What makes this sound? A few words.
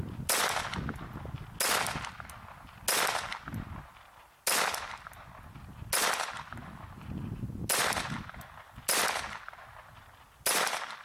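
pistol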